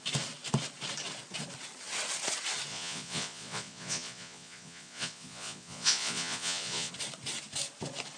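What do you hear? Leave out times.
Fingers pressing and rubbing glued paper and chipboard pieces onto a card, with scratchy rubbing and small taps and clicks of fingertips and nails on the paper.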